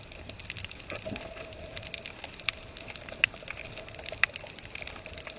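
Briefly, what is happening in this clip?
Underwater reef ambience picked up by a submerged camera.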